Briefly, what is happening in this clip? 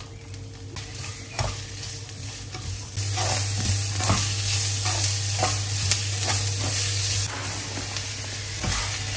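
Shredded cabbage, carrot and green pepper sizzling in oil in a nonstick frying pan as a slotted spatula stirs and tosses them.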